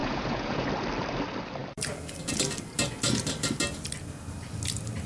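A steady rushing noise of running water, cut off abruptly about one and a half seconds in by close, wet mouth sounds of someone eating with their fingers: sharp lip smacks and clicks, irregular and several in a row.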